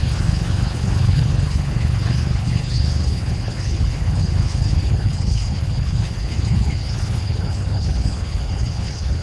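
Outdoor ambience of insects: a steady high-pitched drone with a short rising chirp repeating about once a second, over a continuous low rumble.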